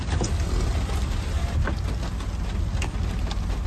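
Low, steady rumble of a pickup truck heard from inside its cab as it rolls slowly across a pasture, with a few faint ticks and knocks.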